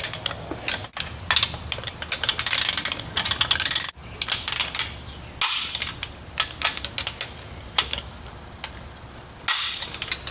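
Ratchet torque wrench being worked in short strokes on a Chevy 350 small-block's main bearing cap bolts, tightening them to 65 ft-lb: spurts of rapid ratcheting clicks, with two sharper, louder clicks about halfway through and near the end.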